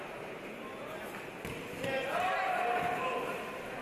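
A judoka thrown down onto the tatami: one heavy thud about halfway through, followed at once by voices calling out in the hall.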